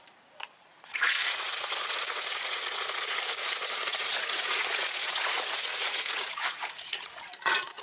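A stream of water gushing into a metal basin of amaranth greens, starting about a second in, running steadily, then cutting off abruptly near the end. A few short knocks and splashes follow as the wet greens are handled.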